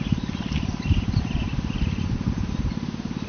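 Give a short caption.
Birds chirping in quick repeated series over a steady low rumble.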